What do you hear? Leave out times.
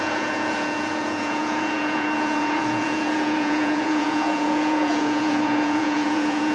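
Steady mechanical whir with a constant humming tone underneath, from electrical equipment running in a motor control centre room.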